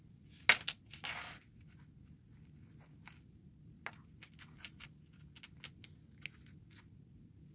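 Hand sewing: a headband of lace and fabric being turned and handled while a needle and thread are pulled through and tied off, making soft rustles and small ticks. There is one sharper click about half a second in, over a low steady hum.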